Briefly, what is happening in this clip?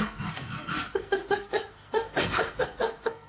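Bulldog giving a quick series of short whines and yips.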